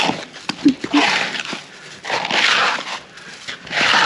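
A small hand shovel scraping snow off a paved path in repeated strokes, roughly one a second.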